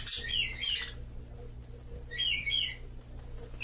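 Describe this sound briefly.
Green-cheeked conure calling.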